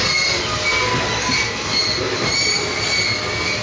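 Coal hopper wagons of a long freight train rolling past, with a steady low rumble and an intermittent high-pitched squeal from the wheels.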